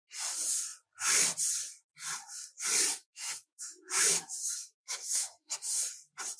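Felt-tip permanent marker drawing straight lines on paper: a series of short scratchy strokes, about two a second.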